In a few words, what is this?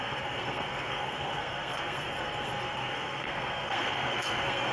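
room tone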